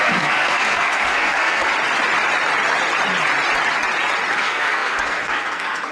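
Lecture-hall audience applauding, a sustained round of clapping that eases slightly toward the end.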